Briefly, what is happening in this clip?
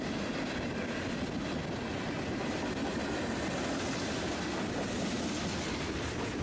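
Freight train of tank cars and covered hoppers rolling past close by: a steady rumble of steel wheels on the rails, with some wheel clatter over the rail joints.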